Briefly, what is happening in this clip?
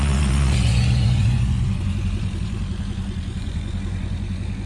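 A Ford 6.7-litre Power Stroke V8 turbo-diesel idling: a steady, even low rumble that shifts slightly in tone a couple of times.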